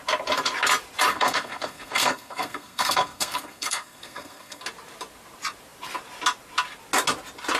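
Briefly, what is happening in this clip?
Wooden sacrificial fence being handled and seated against a steel table saw fence.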